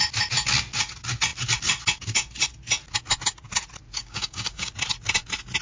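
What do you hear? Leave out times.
Kitchen knife chopping onion and green pepper on a granite cutting board.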